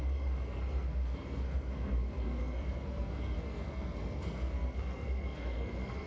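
MTR subway train running alongside the platform behind the glass screen doors: a loud, steady rumble with a thin, steady high whine over it.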